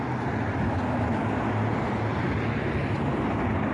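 Road traffic passing close by: a steady rush of tyres and engines from cars and a van, swelling gently as they go past.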